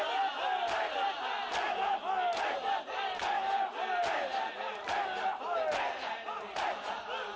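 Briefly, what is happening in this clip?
A crowd of men shouting together over a steady rhythm of sharp slaps: matam, open hands beating bare chests in unison.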